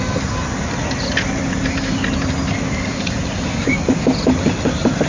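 Quick run of light taps and knocks from hands handling a PVC pipe, starting about three and a half seconds in, over a steady low rumble.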